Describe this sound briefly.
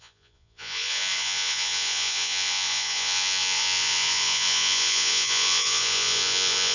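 Electric motor and gears of a hobby RC car spinning its wheels off the ground.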